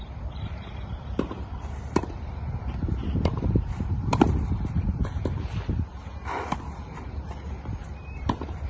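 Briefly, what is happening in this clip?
Tennis balls being struck by rackets and bouncing on a clay court during groundstroke practice.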